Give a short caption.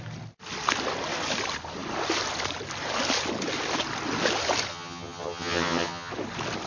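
Wind buffeting the microphone over water rushing and splashing, rising and falling in surges.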